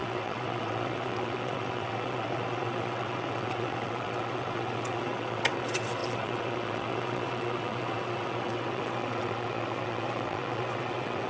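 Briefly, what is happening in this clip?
Steady mechanical hum with a constant low drone, like a fan or air handler running.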